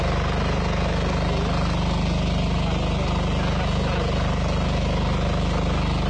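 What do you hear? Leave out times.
BCS two-wheel walk-behind tractor running steadily under load, its engine and reciprocating cutter bar mowing through tall grass.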